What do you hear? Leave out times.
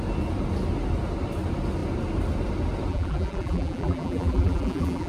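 Electric city bus riding, heard from inside the cabin: a steady road and tyre rumble with a low hum, and a few faint rattles.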